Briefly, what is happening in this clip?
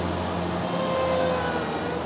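Ventrac 4520 compact tractor running steadily with its Tough Cut mower deck working through cattails.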